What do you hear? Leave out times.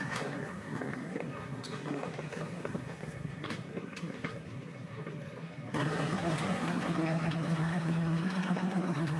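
Engines of lifted Jeep Cherokee XJs running at low revs as they crawl along an icy, snowy trail.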